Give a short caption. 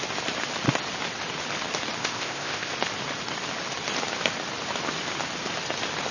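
Steady, heavy rain falling, with scattered sharp drop ticks close by.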